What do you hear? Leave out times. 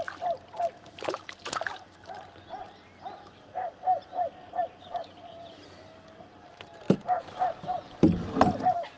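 A waterbird calling in several quick runs of short, nasal notes, mixed with the splashing of a hooked crucian carp thrashing at the surface as it is lifted from the water.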